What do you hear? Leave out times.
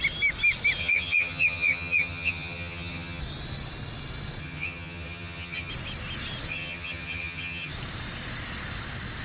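Osprey calling.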